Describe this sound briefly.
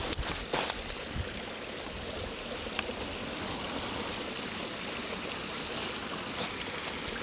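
Small snowmelt stream trickling and babbling steadily in a shallow channel.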